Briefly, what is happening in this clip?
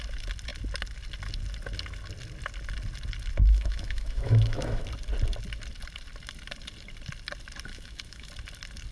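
Underwater sound picked up by an action camera in its waterproof housing: a muffled wash of moving water with a fine crackle throughout and a couple of swells of low rumble.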